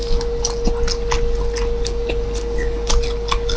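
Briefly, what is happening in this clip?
Close-miked chewing of grilled chicken skewer meat: irregular wet smacks and clicks of the mouth over a faint steady hum.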